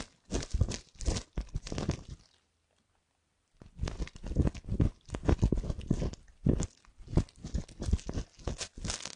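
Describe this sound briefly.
A metal ear hook and tweezers scrape and pick crusty, hardened fake ear debris inside an ear model's canal.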